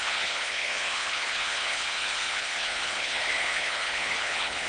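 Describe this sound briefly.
Steam hissing steadily from the front end of 34046 Braunton, a Bulleid West Country class Pacific steam locomotive, as it stands in the platform.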